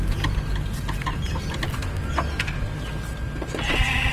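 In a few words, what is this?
animal call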